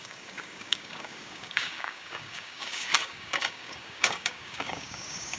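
Hinged wire grill basket of cooked pork being handled on a table: a scatter of sharp metal clicks, clinks and rattles.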